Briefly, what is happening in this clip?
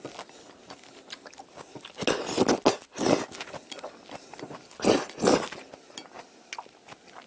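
Close-miked eating of tomato spaghetti with chopsticks.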